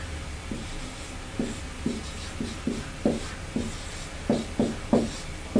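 Dry-erase marker writing on a whiteboard: about a dozen short, separate strokes starting about a second in.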